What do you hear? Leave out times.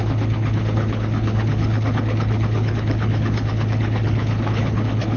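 Mobile rock crusher running with a steady low drone while its feed conveyor carries soil and rocks into the crusher, stones knocking and cracking as they are broken.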